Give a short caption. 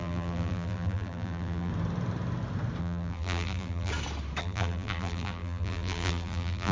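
Automated side-loader garbage truck at work.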